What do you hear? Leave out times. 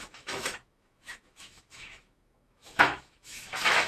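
Writing strokes: a series of short, scratchy strokes with brief pauses between them.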